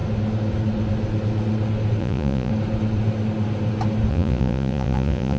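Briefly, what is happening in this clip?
Steady low electrical hum.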